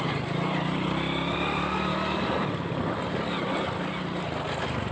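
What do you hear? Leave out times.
Small motorcycle engine running while riding over a rough dirt track, its pitch rising and falling with the throttle, with frequent knocks and rattles from the bumps.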